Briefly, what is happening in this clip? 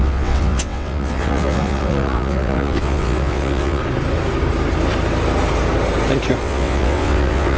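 Engine of a small wooden motor launch running under way across open water.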